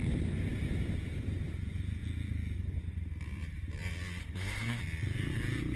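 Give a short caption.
1983 Husqvarna TC 500 two-stroke single-cylinder motocross engine running hard as the bike is ridden, revving up and backing off repeatedly.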